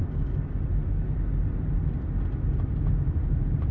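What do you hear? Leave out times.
A car driving, with a steady low rumble of engine and tyre noise.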